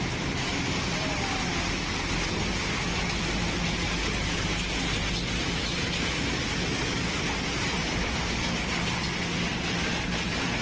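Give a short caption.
Flash flood of muddy water carrying rocks and debris, a steady loud rushing noise.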